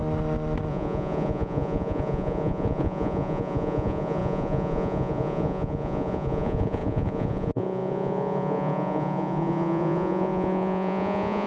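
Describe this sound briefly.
Honda CBR1000RR Fireblade's inline-four engine heard from on board, first cruising at a steady note.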